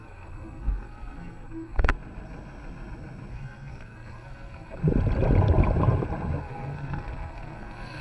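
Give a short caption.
Scuba diver breathing through a regulator underwater, slow and even. Each breath has a short high hiss of inhalation and a low burst of exhaled bubbles, three breaths in all, over a steady underwater hiss.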